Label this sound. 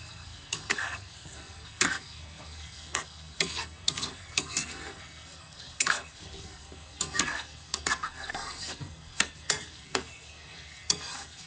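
stirring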